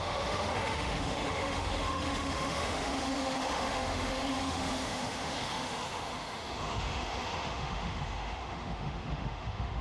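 East Midlands Railway Class 158 diesel multiple unit passing close by with a steady engine drone and rail rumble, loudest in the first half and fading as it runs on away.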